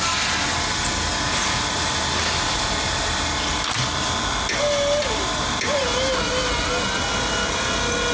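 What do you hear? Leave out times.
Stand-up electric reach forklift.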